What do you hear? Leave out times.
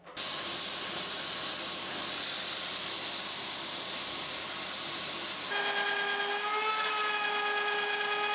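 A trim router cutting a long wooden rod as it spins on a wood lathe, making a steady high motor whine over the hiss of cutting. The sound changes abruptly several times.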